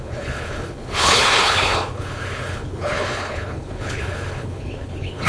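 A man breathing hard from exertion: a strong exhale about a second in that lasts nearly a second, then softer breaths about two and a half seconds in and near the end.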